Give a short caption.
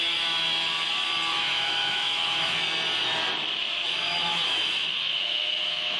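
Angle grinder with a cutting disc slicing through sheet-metal ductwork, running under load with a steady high whine that wavers slightly as the cut goes on.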